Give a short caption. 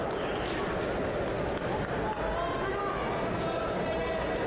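Crowd of spectators and coaches in an arena shouting over one another throughout a wrestling bout.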